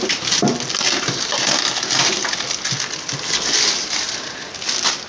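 Plastic shrink-wrap being torn and peeled off a metal collector's tin: quick crinkling and rustling, with two sharp snaps in the first second or so, dying away near the end.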